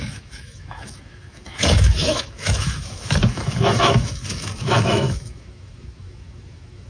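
Several short, faint bursts of scraping and rustling, close together over a few seconds in the middle, then quiet.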